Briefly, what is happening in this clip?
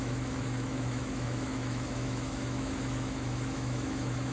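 Wake-surf boat's engine running steadily at surfing speed, a constant low drone over the rushing water of the wake.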